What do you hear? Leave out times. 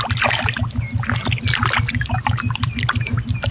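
Wet mud squelching and shallow water splashing and trickling as hands dig through muddy ground, in many short irregular strokes.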